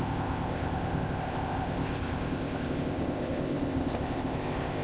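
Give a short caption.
Royal Enfield Meteor 350's single-cylinder engine and exhaust running at a steady cruise, the note rising and falling a little with the throttle.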